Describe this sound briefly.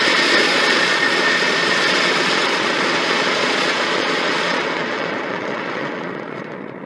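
Small test rocket motor with an acrylic fuel block firing.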